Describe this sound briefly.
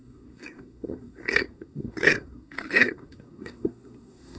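Drinking an iced drink through a straw from a clear plastic cup.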